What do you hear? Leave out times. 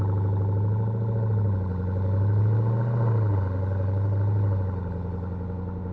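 Supercharged 6.2-litre Hemi V8 of a Jeep Grand Cherokee Trackhawk running through a new Magnaflow cat-back exhaust.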